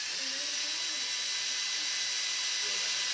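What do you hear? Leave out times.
Cordless drill with a thin bit drilling holes into a hardened Bondo body-filler lure body.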